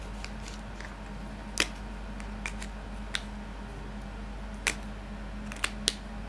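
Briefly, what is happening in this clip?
Paper being folded and handled on a wooden tabletop: scattered light taps and paper rustles.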